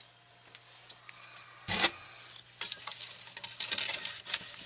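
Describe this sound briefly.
Irregular rustling, scratching and clicking as Chinese water dragons scramble over loose substrate and a plastic dish while hunting dubia roaches.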